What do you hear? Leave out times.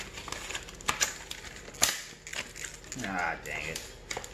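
Brittle, sun-aged plastic card packaging being forced and torn open by hand: a run of sharp crackles and snaps.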